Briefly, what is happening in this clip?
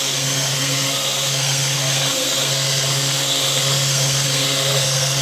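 Mirka Deos electric orbital sander running against wood veneer with 150-grit paper: a steady motor hum under the hiss of sanding.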